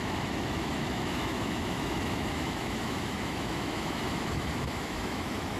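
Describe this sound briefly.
Ocean surf breaking and washing over a rocky shore, a continuous rushing wash.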